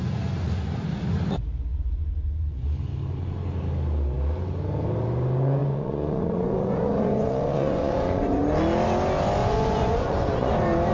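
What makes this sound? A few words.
car exhaust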